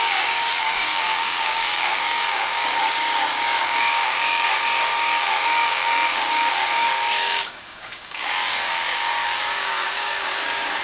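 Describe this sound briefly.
Electric dog grooming clippers running steadily while clipping a cocker spaniel's head, with a steady whine whose pitch dips now and then.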